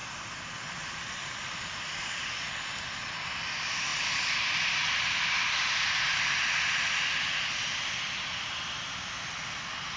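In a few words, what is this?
jet engine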